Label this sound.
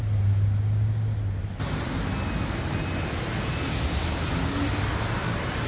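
traffic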